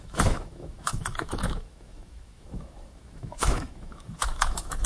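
Baitcasting reel and rod clicking in short, sharp clusters as a topwater lure is jerked and line is reeled in.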